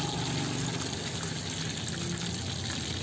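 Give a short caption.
Hot oil in a kadai deep-frying battered chicken lollipops.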